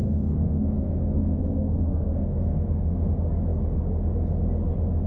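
Iarnród Éireann Class 2600 diesel multiple unit at a standstill, its underfloor diesel engine idling as a steady low hum heard inside the carriage.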